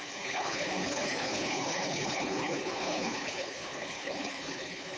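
Sydney Trains double-deck electric suburban train running past close by on the station track, its wheels rolling on the rails. It grows louder to a peak about two to three seconds in, then slowly eases.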